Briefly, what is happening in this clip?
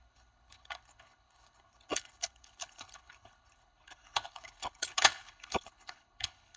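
Irregular small clicks, scrapes and rustles as nitrile-gloved hands pull thin cables free from a laptop's plastic chassis.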